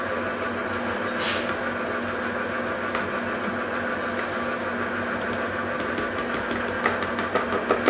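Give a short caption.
Electric stand mixer running at low speed with a dough hook, its motor humming steadily while flour goes into the bowl.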